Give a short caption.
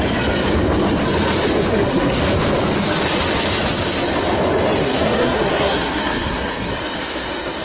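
Freight train cars rolling past close by, with steel wheels rumbling and clattering on the rails.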